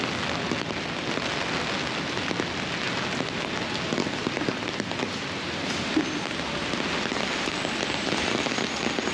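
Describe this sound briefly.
Heavy rain falling steadily.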